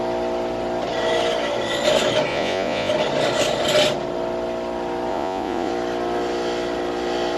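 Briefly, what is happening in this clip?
Delta bench grinder with a wire wheel running with a steady hum.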